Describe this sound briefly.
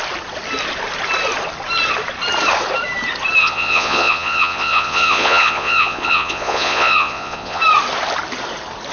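A flock of birds calling.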